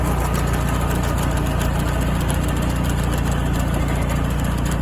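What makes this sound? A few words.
tractor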